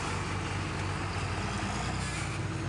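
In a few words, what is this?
tractor engine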